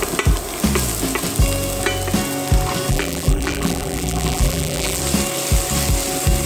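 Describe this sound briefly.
Chopped shallots and garlic sizzling in olive oil in a stainless steel frying pan.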